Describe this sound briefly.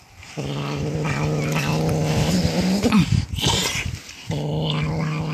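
Domestic cat growling in long, low, drawn-out growls, about six in a row with short breaths between, a warning in a face-off with another cat.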